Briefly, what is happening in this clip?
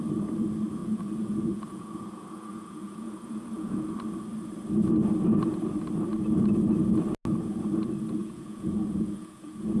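A steady low mechanical hum with a fainter higher tone above it, swelling and fading in loudness several times.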